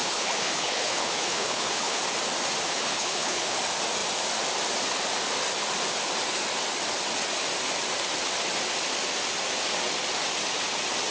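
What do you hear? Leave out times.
Glen Creek's water rushing through a narrow rock slot in the gorge.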